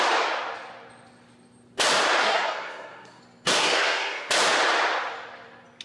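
Four loud gunshots echoing in an indoor range, each trailing off in a long reverberation. The first comes right at the start, the next about two seconds later, and the last two less than a second apart. A few lighter clicks of gun handling follow near the end.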